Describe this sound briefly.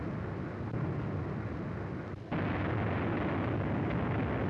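Battleship heavy guns firing at sea on an old newsreel soundtrack: loud, continuous blast noise with no separate shots standing out, broken by several abrupt short gaps where the sound cuts.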